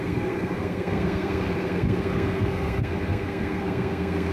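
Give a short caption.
A steady mechanical hum with a few constant tones, like a motor running.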